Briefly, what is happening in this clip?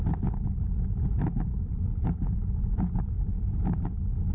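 Steady low wind noise buffeting the microphone of a camera riding on a moving bicycle, with scattered clicks and rattles from the bike over the pavement.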